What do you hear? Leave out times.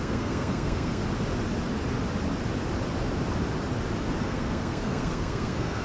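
Big waterfall: a steady, unbroken rush of falling water, deep and full, with no change throughout.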